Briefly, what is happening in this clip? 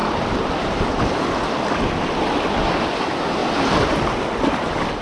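Whitewater of a small rocky river rapid rushing around the hull of a loaded sea kayak as it runs the rapid: a steady, dense rush of water close to the boat.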